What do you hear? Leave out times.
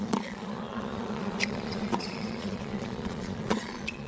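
Tennis rally: the ball is struck back and forth by rackets on a hard court.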